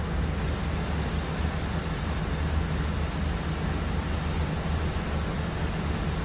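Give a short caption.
Steady low hum of a jetliner cabin in cruise flight: an even, unbroken rushing drone, with a faint thin high tone held steady above it.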